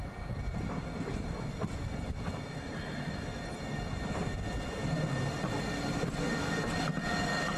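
Alstom Citadis 302 tram approaching and passing close by, a steady low rumble of wheels on rail that grows louder about halfway through. A few sharp clicks come as the wheels cross the pointwork, over a thin steady whine.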